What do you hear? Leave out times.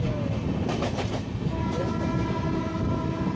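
Indian Railways passenger train heard from an open coach door while running.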